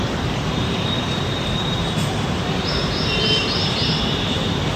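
Steady outdoor background noise, with a quick run of about five short high chirps about three seconds in.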